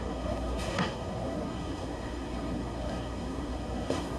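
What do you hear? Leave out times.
Kitchen knife cutting a bell pepper and knocking down onto a plastic cutting board.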